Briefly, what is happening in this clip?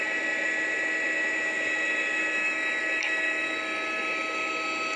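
Steady high-pitched whine of a helicopter's turbine engine over a hiss.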